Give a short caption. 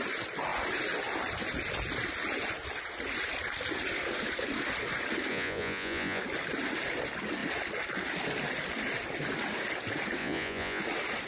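Muddy floodwater sloshing and splashing, with wind buffeting the phone's microphone and making irregular crackles.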